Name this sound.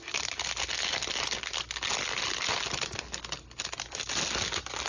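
plastic bag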